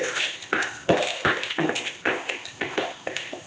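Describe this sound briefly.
A spoon scraping food out of a plastic bowl into a cooking pot and knocking against the bowl and pot rim.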